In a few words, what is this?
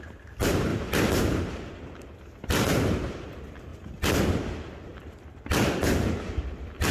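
firework cake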